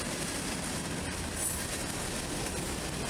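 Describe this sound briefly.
Freight train cars rolling past at speed: a steady, loud noise of steel wheels running on the rails.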